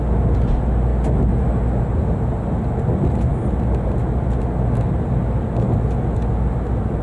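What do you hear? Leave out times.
Cabin noise inside an N700-series Shinkansen running at low speed as it comes into a station.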